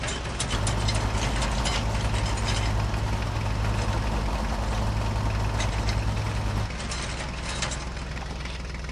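A heavy engine idling with a steady low hum, louder from about half a second in until about six and a half seconds in, with scattered light clicks over it.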